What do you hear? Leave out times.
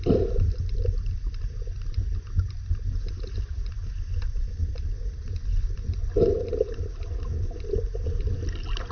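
Underwater sound picked up by a camera.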